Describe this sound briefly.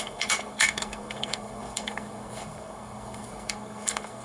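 Scattered sharp clicks and taps of a Daiwa Steez SV TWS baitcasting reel's small parts being handled and fitted, with the spool going into the frame.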